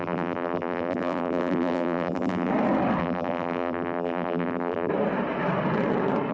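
Lockheed Martin F-22 Raptor in flight, its twin Pratt & Whitney F119 afterburning turbofans making a loud, steady jet roar, with a few brief crackles.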